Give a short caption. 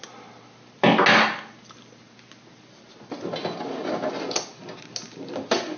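Clatter and scraping of a computer power supply's circuit board being worked loose and lifted out of its metal housing.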